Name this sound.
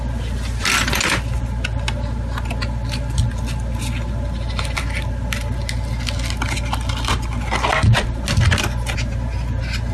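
heat gun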